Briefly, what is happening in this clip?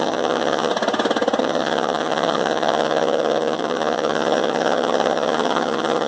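A tractor-driven chaff cutter running under load, chopping dry crop stalks into fodder.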